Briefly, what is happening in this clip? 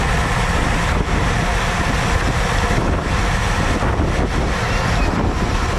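Steady wind rushing over a bicycle-mounted camera's microphone at racing speed, with the hum of tyres and drivetrains from a pack of road bikes riding close around it.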